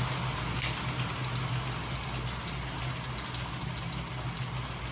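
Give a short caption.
Homemade reciprocating magnet-and-spring machine running, driven by a small electric motor.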